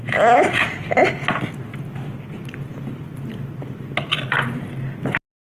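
A knife scraping and clicking against a serving dish as squares of barfi are lifted out, in scattered taps about a second in and again near the end. A brief wordless voice sound comes about half a second in, and the sound cuts off abruptly shortly before the end.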